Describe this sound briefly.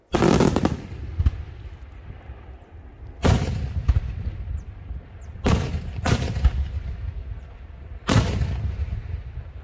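Daytime aerial fireworks: shells bursting overhead in loud bangs.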